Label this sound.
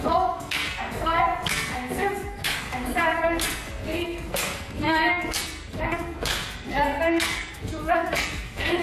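hand claps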